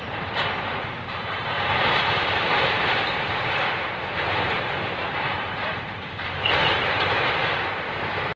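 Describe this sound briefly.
Demolition excavators running and working, a loud continuous mechanical din that rises and falls as the machines tear at concrete and sheet metal.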